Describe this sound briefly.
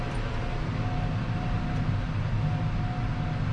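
John Deere 6155R tractor's six-cylinder diesel engine running steadily under load while pulling a reversible plough, heard from inside the cab. A thin, steady high whine sits over the engine's low rumble.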